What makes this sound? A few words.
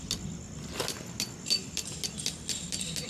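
hammer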